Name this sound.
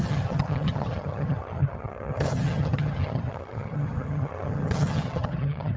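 fireworks battery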